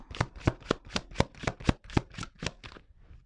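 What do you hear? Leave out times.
Tarot deck being shuffled by hand.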